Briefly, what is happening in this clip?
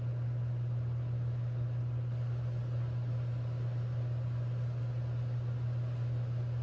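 Steady low hum with no change in level.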